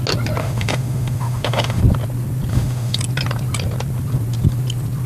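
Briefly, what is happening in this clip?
Plastic Lego bricks clicking and clattering as hands handle them and fit them together.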